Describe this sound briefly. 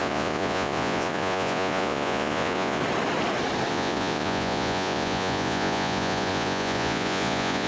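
Ocean surf: a continuous wash of breaking waves, steady and loud.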